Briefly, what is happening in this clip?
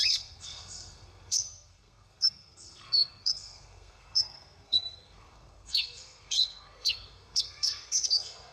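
Male van Hasselt's sunbird (kolibri ninja) singing: a quick run of sharp, high chirps.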